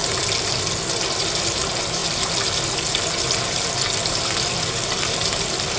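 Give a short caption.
Chicken pieces deep-frying in hot oil in a pot: a steady sizzle with crackling.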